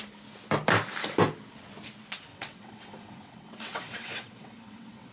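Items from a DVD box set handled on a wooden tabletop: a quick cluster of knocks and clicks about a second in, a few small taps, and a short rustling slide near the middle, over a faint steady hum.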